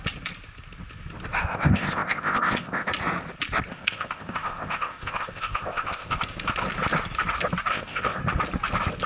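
Rapid sharp pops of paintball markers firing, and from about one and a half seconds in, a player panting hard while running.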